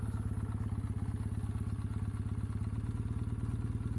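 Kawasaki W650's air-cooled parallel-twin engine running at low revs with a steady, even exhaust beat as the motorcycle rolls slowly up and comes to a stop.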